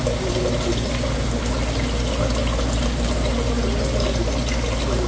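Kitchen tap running steadily into a stainless steel sink basin.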